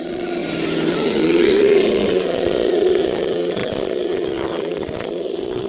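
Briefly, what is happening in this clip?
Electric motors and gear trains of 1/8-scale radio-controlled UAZ off-road trucks whining as they drive through deep snow.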